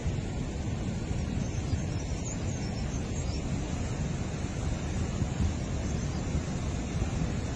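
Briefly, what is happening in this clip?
Mountain stream in spate after heavy rain, its muddy floodwater rushing and churning over boulders and rubble in a loud, steady torrent.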